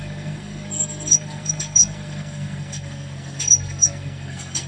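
A vehicle's engine running steadily, heard from inside the cabin while driving, with a few short, high chirps or squeaks and light clicks over it.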